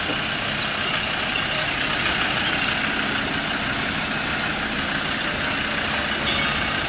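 Engine of a trackless tourist road train running steadily as the train drives past.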